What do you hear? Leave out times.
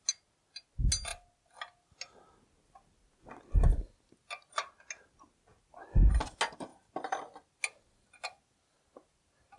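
Spanner clicking and clinking on a nut as it is wound down a threaded rod to compress the springs of a David Brown 990 clutch pressure plate. The clicks come in short, irregular bursts.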